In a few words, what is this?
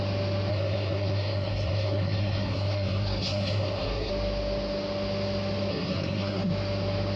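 washing machine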